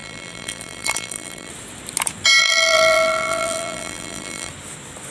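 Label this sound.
bell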